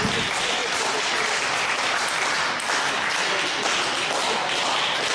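Spectators applauding steadily after a table tennis point has been won.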